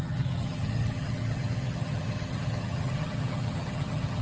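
Infiniti Q50's 3.0-litre twin-turbo V6 idling steadily seconds after start-up, running with a newly fitted anti-jump belt kit on its accessory drive.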